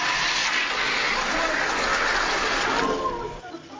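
Pinewood Derby cars rolling down an aluminum track: a steady rattling whir of wooden-bodied cars' wheels running on the metal rails, lasting about three seconds and stopping abruptly as the cars reach the end.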